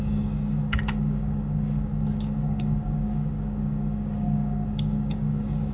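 Computer mouse and keyboard clicks, about ten short clicks in small groups of two or three, over a steady low hum.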